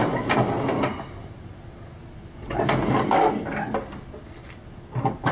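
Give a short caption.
Hard plastic toy vehicle being picked up, turned and set down on a tabletop: two stretches of scraping and rubbing.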